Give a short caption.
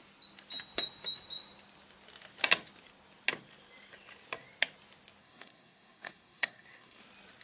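Scattered light knocks and clicks as the Honda NTV 650's aluminium valve cover is handled and worked back into place over the cylinder head.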